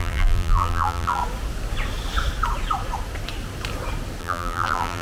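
Birds calling in tropical garden vegetation: a run of short, quick downward chirps, several to a second, with a low rumble on the microphone near the start.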